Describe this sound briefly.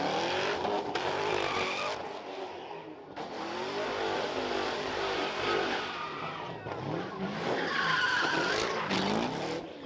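A car doing sideshow donuts: its engine revs up and down over and over while its tires screech on the pavement.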